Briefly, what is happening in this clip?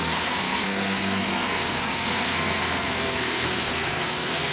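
Two tractors' diesel engines running hard under full load as they pull against each other, chained back to back.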